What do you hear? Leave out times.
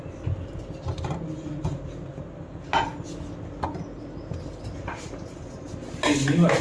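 Steel spatula knocking and scraping against an iron tawa as a kulcha is pressed and moved on it: a string of sharp, irregularly spaced clanks.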